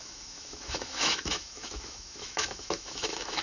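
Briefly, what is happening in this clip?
Cat scrabbling in a cardboard box, claws scratching and paws knocking on the cardboard as it bats at a wand toy.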